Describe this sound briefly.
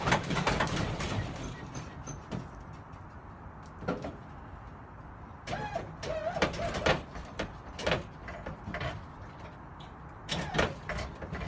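The 1963 Chevrolet Impala lowrider's two-pump hydraulic setup being worked by the switches: repeated bursts of pump running with the suspension creaking and squeaking as the car moves. The batteries are low and uncharged, so the hydraulics have little power.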